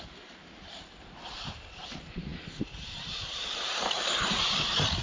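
Arrma Typhon 6S RC buggy's brushless motor and drivetrain whining as it drives across grass, growing louder near the end, with a thump about four and a half seconds in.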